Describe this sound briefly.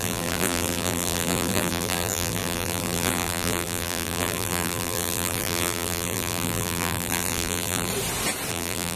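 Automatic PET lid thermoforming machine running: a steady, mostly high-pitched rushing noise with a few faint knocks.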